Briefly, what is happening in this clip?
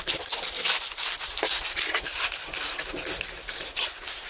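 Gloved hands tearing apart and knife-cutting cooked steak.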